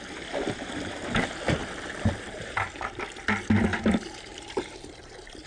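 Water running from a garden hose into a plastic 5-gallon bucket, with a string of sharp knocks and clunks through the middle, loudest a little past halfway.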